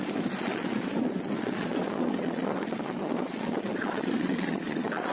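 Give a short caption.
Motorcycle engines running over the steady rush of a fast mountain stream as loaded bikes ride through the water crossing.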